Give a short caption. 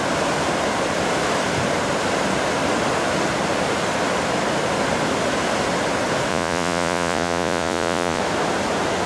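A river in flood, swollen by days of heavy rain: fast, muddy floodwater rushing and churning in a loud, steady, unbroken roar of water.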